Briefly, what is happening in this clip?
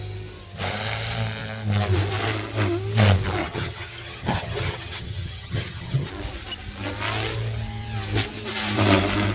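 Align T-Rex 470 electric RC helicopter flying hard aerobatics: a steady low rotor hum with repeated swooshing surges of blade noise, and a thin high whine that rises and falls as the load changes.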